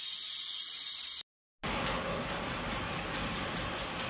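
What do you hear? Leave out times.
Flour mill machine running with a loud, steady, high-pitched squeal.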